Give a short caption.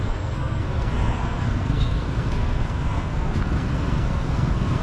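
Steady city street traffic, motorbikes and cars running past.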